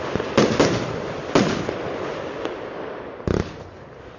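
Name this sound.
fireworks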